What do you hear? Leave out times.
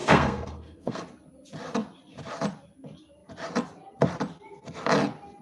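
Kitchen knife chopping tomatoes on a cutting board.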